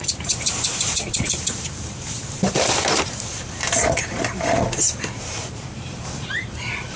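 A quick run of short breathy puffs or clicks, about seven a second for two seconds, then three stronger breathy bursts, as a woman works over a struggling newborn cockapoo puppy to get it breathing. A couple of faint rising puppy squeaks come near the end.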